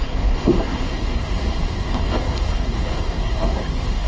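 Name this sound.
fish unhooking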